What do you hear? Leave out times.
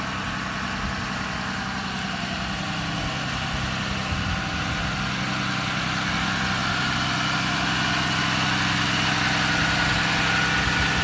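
The 6.7-litre Cummins turbo-diesel of a 2012 Ram 5500 idling steadily. It is heard first from outside the truck.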